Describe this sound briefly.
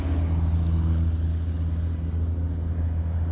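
Heavy diesel truck engine running steadily.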